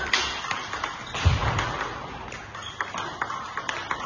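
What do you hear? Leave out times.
Table tennis ball being hit back and forth in a fast rally: quick sharp clicks of the ball on the paddles and the table, with a few dull thumps in between.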